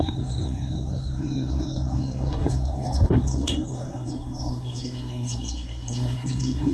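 Birds chirping in short, high, repeated chirps, mostly through the second half, over a steady low hum. A sharp knock about three seconds in is the loudest sound, followed by a lighter click.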